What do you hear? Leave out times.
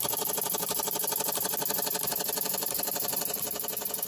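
Model steam engine running steadily: a rapid, even beat over a hiss of steam.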